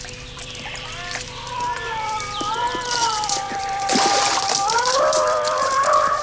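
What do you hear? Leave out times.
Jungle animal sounds.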